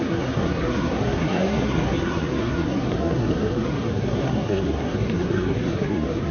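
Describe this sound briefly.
Ocean surf breaking and washing up the beach, with wind buffeting the microphone.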